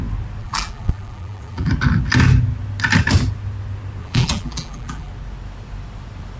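Piano-key transport buttons of a Sony CF-6500 cassette boombox being pressed: a run of sharp mechanical clicks and clunks, the loudest about two seconds in, as the deck is set to play. After that only a faint steady hum remains while the tape starts.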